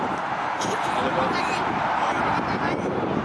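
Indistinct distant voices of players and onlookers on a soccer field, heard over a steady outdoor noise haze.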